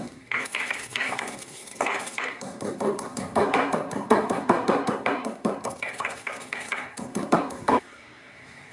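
Heavy stone pestle pounding in a stone mortar, a fast run of sharp knocks several times a second, grinding whole spices into powder. The pounding stops abruptly about eight seconds in.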